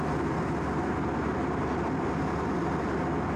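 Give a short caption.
Steady cabin drone of a jet airliner in flight, its turbofan engines and rushing air heard through the window seat, with a faint steady hum in the noise.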